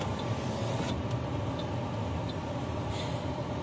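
Steady low rumble of a car heard from inside its cabin, with a few faint ticks.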